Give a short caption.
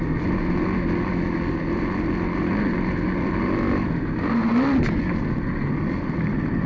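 Engine of a small dirt-track racing vehicle heard onboard, running hard and loud.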